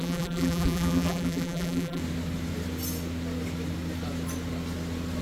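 Steady low mechanical hum with a light metallic clink about three seconds in.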